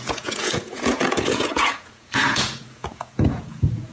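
A run of irregular clicks and knocks close to the microphone, a few a second with short pauses between groups.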